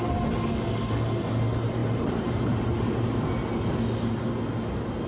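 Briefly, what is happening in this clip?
Keihan 13000 series electric train, with IGBT-VVVF drive, rolling slowly alongside the platform as it brakes to a stop.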